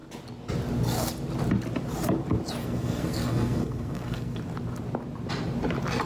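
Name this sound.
chewing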